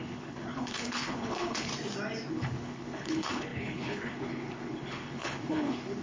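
Handling noise of a disposable diaper being fitted onto a plastic baby doll: paper-and-plastic rustling with a few sharp taps, about one and three and a half seconds in and again near the end.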